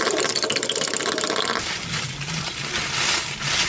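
Small spiral wire whisk beating egg in a glass mug: a rapid clicking rattle of the whisk against the glass, which stops about two seconds in. Then a softer rustling of shredded cabbage being lifted out of a plastic bag.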